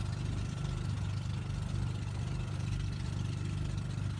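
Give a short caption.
Engine of a motorized outrigger fishing boat (pump boat) running steadily underway.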